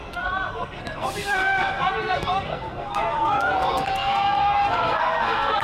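Several voices shouting and calling to one another across an outdoor football pitch, overlapping, with one long drawn-out call in the middle and a few sharp knocks.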